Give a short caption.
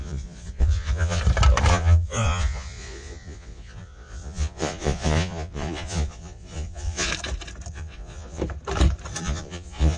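Irregular clicks, knocks and scrapes as an Audi A8/S8 D2's fuel pump and sender assembly is wiggled and twisted to free it from the fuel tank opening, with a low rumble of handling noise underneath.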